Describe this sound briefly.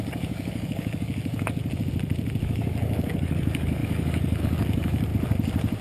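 Dirt-bike engines running at low speed as motorcycles ride up the trail, a steady rapid putter that grows louder as they come closer.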